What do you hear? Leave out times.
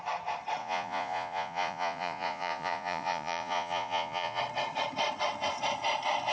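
Model train running along its track.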